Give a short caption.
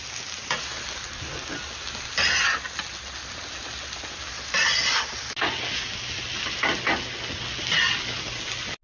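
Rice and salmon sizzling on a flat-top griddle, with two metal spatulas scraping and clacking on the griddle as the food is stirred and turned.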